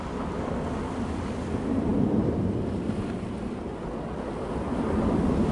Sound of the waves, In the circular stone shore, The weather is very hot
Zoom H2n MS +XY